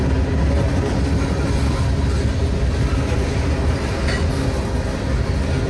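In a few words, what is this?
freight train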